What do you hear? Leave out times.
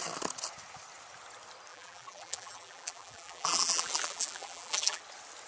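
River water flowing with a faint, steady rushing.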